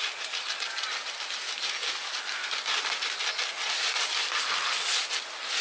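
Pastry brush stroking melted fat over the crisp crust of baked taftoun flatbread: a quick run of scratchy, crackly brush strokes, with a longer brushing hiss near the end.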